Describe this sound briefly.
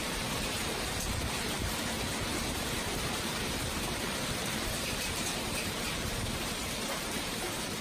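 Hailstorm: hailstones and rain falling hard, a dense steady hiss with scattered sharper ticks of stones striking, slowly easing off.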